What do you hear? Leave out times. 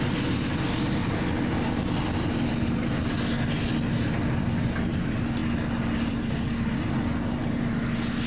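Claas Jaguar 890 forage harvester running steadily while chopping maize, together with the tractor pulling the trailer alongside it. A steady machine hum holds over a rough low rumble.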